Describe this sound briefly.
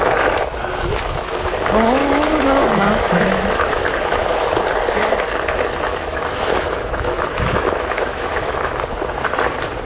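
A Onewheel electric board rolling along a gravel trail: the hub motor's whine wavers with speed over the crunch of the tyre on gravel.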